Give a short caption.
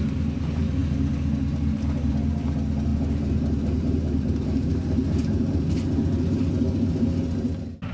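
A 2005 Chevy Silverado 2500HD's 6.0L V8 idles warm with a steady exhaust note, through Flowmaster Super 44 mufflers on 3-inch H-piped true duals.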